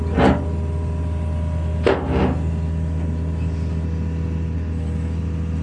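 Diesel engine of a backhoe running steadily, with three sharp knocks about half a second and two seconds in as slung steel H-beams are lifted off the dump truck's bed.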